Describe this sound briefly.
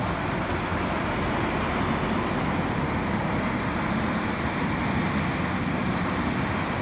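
Lännen 8600C backhoe loader's diesel engine running steadily under load while the backhoe arm digs soil.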